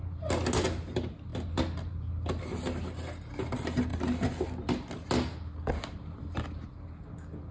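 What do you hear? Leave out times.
Trading cards being handled and flipped through by hand.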